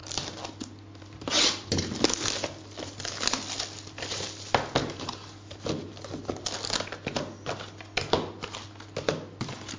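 Plastic shrink wrap crinkling and tearing as it is stripped off a trading-card hobby box, then the cardboard box opened and the small card boxes inside slid out and set down, with irregular crackles and rustles throughout.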